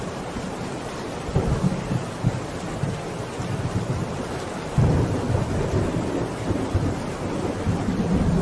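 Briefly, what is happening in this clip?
Heavy rain falling steadily.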